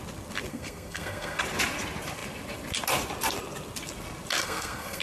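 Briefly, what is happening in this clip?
Footsteps of a person walking on asphalt, heard as irregular scuffs and clicks.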